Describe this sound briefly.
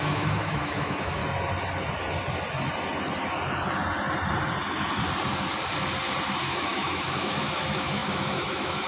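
Oil drilling rig machinery running: a steady mechanical din with a low hum.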